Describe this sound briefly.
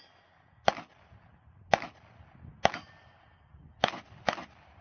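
Pistol shots fired at steel targets.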